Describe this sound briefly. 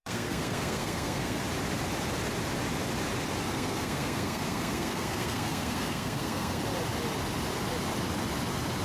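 Waterfall.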